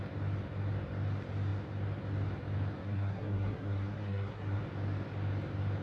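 A steady low hum that swells and fades about two to three times a second, over a faint even hiss.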